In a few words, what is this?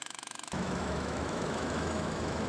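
jackhammer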